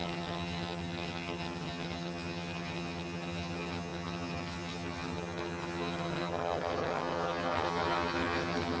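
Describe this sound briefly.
HH-60 Pave Hawk helicopter flying low: a steady high turbine whine over a low rotor hum.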